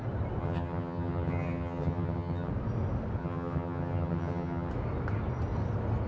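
Steady outdoor background noise with a low rumble, faint voices and a few short high chirps. The sound drops out for a moment about a third of half a second in.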